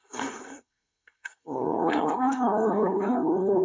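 A short rustle against the nylon backpack about half a second in, then, from just before halfway, a kitten's long, low growl that lasts about three seconds.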